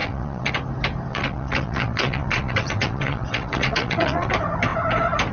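Backyard hens pecking, their beaks tapping in quick, irregular clicks, with one hen giving a short, drawn-out call about three and a half seconds in.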